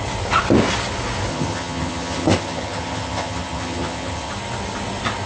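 Hens pecking and stepping at a tray: a few separate sharp taps, the loudest about half a second in, over quiet room tone.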